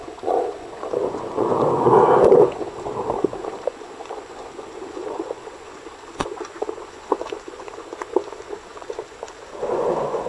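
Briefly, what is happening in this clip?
Muffled underwater water noise around a diver.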